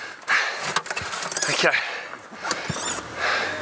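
A stalled open game-drive vehicle being bump-started: irregular rolling and knocking noise as it is pushed and the driver climbs in, then the engine catches about three seconds in and settles into a low steady running hum.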